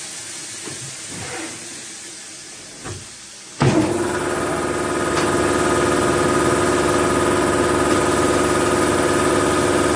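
Compressed-air hiss from a tyre changer's pneumatic bead breaker as its blade presses into the tyre sidewall to unseat the bead. About three and a half seconds in, a motor starts suddenly and runs steadily with a hum.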